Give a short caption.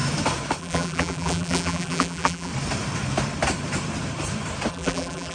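PT INKA-built passenger coaches running at speed, heard from beside the train: a steady low rumble of wheels on rail with a scatter of clickety-clack clicks over the rail joints.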